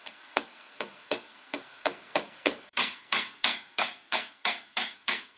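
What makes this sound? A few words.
wood striking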